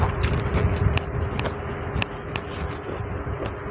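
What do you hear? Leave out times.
Close-up eating sounds: chewing boiled broccoli and green beans, with short clicks of a metal fork against a plate, over a steady background hum.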